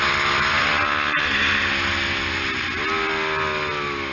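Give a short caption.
Racing motorcycle's engine heard onboard at speed, its pitch jumping and gliding with gear changes and throttle.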